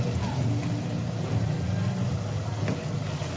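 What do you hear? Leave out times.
Onion-tomato masala sizzling in ghee in a nonstick kadai as it is stirred with a silicone spatula.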